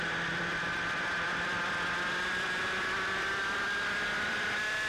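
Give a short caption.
Loud onboard sound of a 125cc two-stroke TaG kart engine under racing load.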